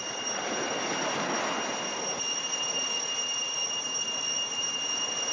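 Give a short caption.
Small waves breaking and washing up a sand beach.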